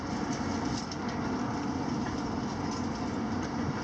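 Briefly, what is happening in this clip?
JCB and Hitachi demolition excavators working: diesel engines running steadily under load, with crunching, scraping and clanking of concrete and metal debris as their grabs and shears work the rubble.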